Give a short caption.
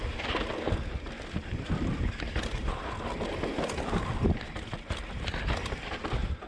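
Yeti mountain bike descending dry dirt singletrack: knobby tyres rolling and crunching over the dirt and the bike rattling and knocking over bumps.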